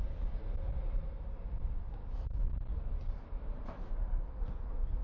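Steady low rumble of outdoor background noise, with a faint short sound about four seconds in.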